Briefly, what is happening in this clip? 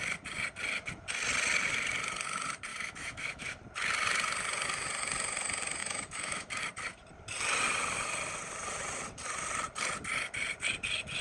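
A wood lathe spinning a long spindle while a hand chisel cuts into it. A rasping, whining cut that breaks off and bites again many times over.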